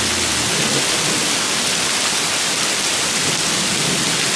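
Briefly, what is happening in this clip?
Steady heavy rain hissing, with rolls of thunder rumbling low several times.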